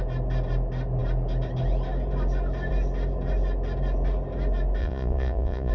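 Speedboat's 1,000-horsepower engines running at speed: a loud, steady low drone with the rush of wind and water over it.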